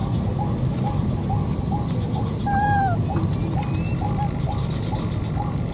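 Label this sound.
animal calls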